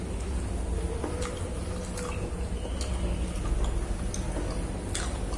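Eating by hand: sparse, sharp, irregular clicks and smacks as fingers pick rice scraps off a ceramic plate and the mouth chews, over a low steady hum.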